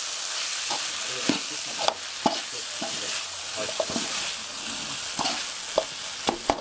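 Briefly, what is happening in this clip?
Egg 65 pieces sizzling in a metal kadai while a perforated metal ladle stirs and tosses them, scraping and clicking against the pan.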